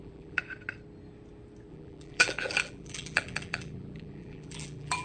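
Measuring spoon clinking and tapping against a bowl in several quick clusters, with a short ringing clink near the end, over a low steady hum.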